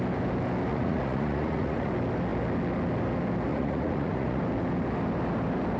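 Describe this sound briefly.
Open ultralight aircraft's engine and propeller running steadily in cruise flight, an even pitch held throughout, with rushing air mixed in.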